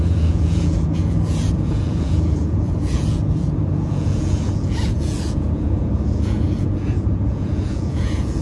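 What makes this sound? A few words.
pipe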